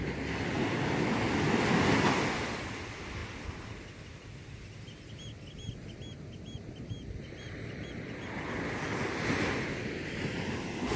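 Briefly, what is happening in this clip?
Small surf waves washing onto a sandy beach.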